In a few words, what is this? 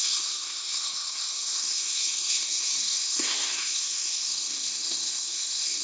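frying food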